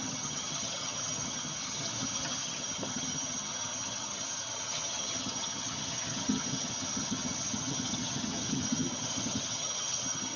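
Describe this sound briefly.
Soft sponges soaked in mouthwash lather squelching as they are squeezed in a stainless steel sink.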